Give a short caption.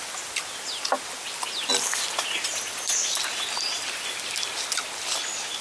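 Outdoor ambience with short bird chirps, under scattered clicks and knocks from eating and cutting a whole roast chicken with a cleaver on a wooden board.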